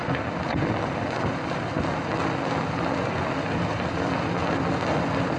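Steady hiss and crackle of an old 1930s optical film soundtrack, with one sharp knock just under half a second in.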